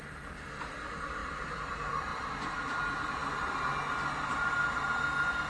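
A light-rail tram approaching slowly along the track, its running sound growing louder, with a steady high whine that sets in about two and a half seconds in and strengthens as it nears.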